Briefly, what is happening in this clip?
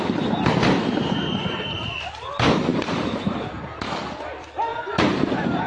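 A run of loud, sharp bangs during a street clash, about eight in all.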